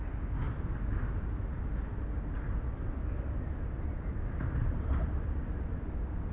Mühlauhafen, Mannheim, Deutschland - Saturday morning in the harbour
A comparatively quit morning in the container harbour. Large container-harbour crane and associated machinery moving on the opposite side of the harbour basin. Containers being hauled on ships.The crane moving up and down along the quay. To the right motor vehicles passing over a bridge. Calls of Common Black-headed Gulls (Chroicocephalus ridibundus) can be heard calling as they fly around in the harbour. At 4 min in the recording the call of a Grey Heron (Ardea cinerea) and at 4 min 05 sec, the flight call of a migrating Tree Pipit (Anthus trivialis). Recorded with a Sound Devices 702 field recorder and a modified Crown - SASS setup incorporating two Sennheiser mkh 20